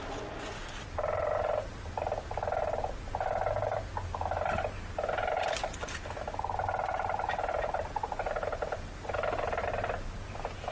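Weasel making rapid trilling calls in a series of bursts, each half a second to a second and a half long, with short gaps between them; the calls begin about a second in.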